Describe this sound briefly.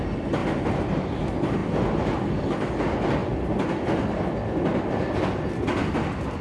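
Running sound heard inside the saloon of a JR East E531 series electric train: a steady rumble of wheels on the rails with frequent clicks from rail joints.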